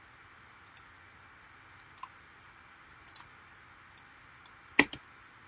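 Computer mouse clicking: a few faint, scattered clicks, the loudest about four and a half seconds in.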